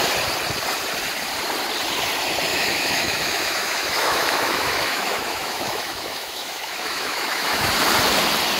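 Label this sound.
sea waves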